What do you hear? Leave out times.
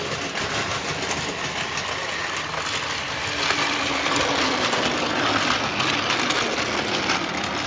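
Battery-powered Plarail toy train's small electric motor and gearbox whirring as it runs on plastic track.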